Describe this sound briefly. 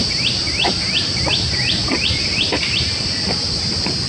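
Steady high-pitched drone of insects.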